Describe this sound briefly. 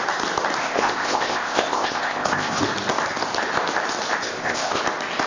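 An audience applauding, steady and sustained, with a few voices mixed in.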